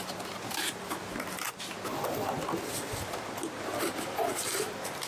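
Corrugated cardboard carry boxes being folded and assembled by hand: irregular crisp snaps, scrapes and rustles as flaps are creased and tabs pushed into slots.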